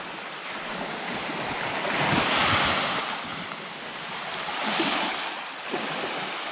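Small lake waves washing onto a pebble beach, swelling and falling three times, every two seconds or so.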